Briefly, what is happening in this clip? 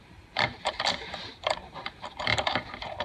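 Irregular light metallic clicks and clacks as the compressor wheel and shaft of a worn-out turbocharger from a 2007 Subaru Outback XT are pushed side to side and in and out by finger. The shaft has excessive play, the sign of a failed turbo.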